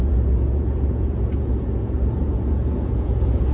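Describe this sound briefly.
Steady low rumble of a car being driven, heard from inside the cabin: tyre and engine noise at road speed.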